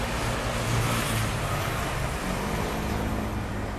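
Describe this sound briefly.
Road traffic.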